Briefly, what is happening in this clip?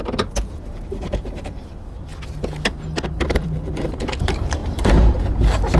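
Handling sounds from work on a car door's mirror fittings: scattered light clicks and metallic clinks of a plastic wiring connector and a screwdriver.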